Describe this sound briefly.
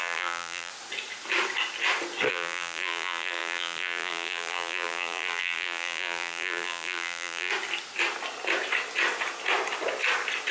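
Close-miked chewing.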